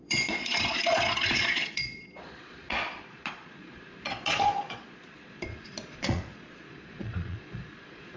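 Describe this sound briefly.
Clinks and knocks of glassware and metal bar tools, such as a bar spoon and a cocktail strainer, against glass and a metal dish while an old fashioned is finished.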